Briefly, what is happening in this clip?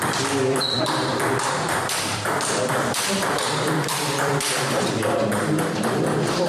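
Table tennis rally: the ball clicking sharply off the bats and the table in a quick, steady series of hits, with voices talking in the background.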